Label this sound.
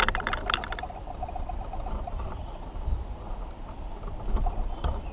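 squirrel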